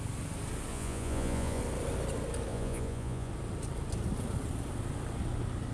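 Street traffic: cars and motor scooters passing, a steady rumble of engines and tyres, with a brief louder surge near the end.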